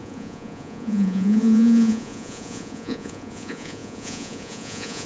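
A woman's closed-mouth hummed "mmm" of enjoyment while chewing a mouthful of burger. It comes about half a second in, lasts about a second and rises slightly in pitch, with quiet chewing around it.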